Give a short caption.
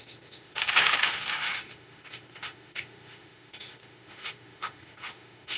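Loose plastic LEGO pieces clicking and clattering on a wooden table as they are picked through and sorted by hand.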